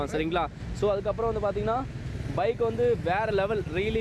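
A voice with curving, drawn-out pitch that pauses briefly in the middle, over the steady low running of a motorcycle engine.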